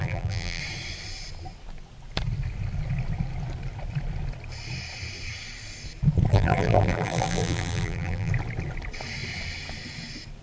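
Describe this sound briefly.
Muffled underwater rumble and gurgling picked up through the housing of a submerged camera, swelling and fading.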